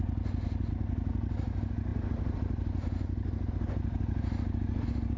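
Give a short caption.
Aprilia Tuono 1000 R's V-twin engine running steadily as the bike is ridden across grass, without revving.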